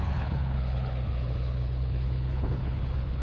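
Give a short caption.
Steady low diesel engine drone of a vehicle moving across a field, stepping in pitch a few times, with rumble and a few faint ticks over it.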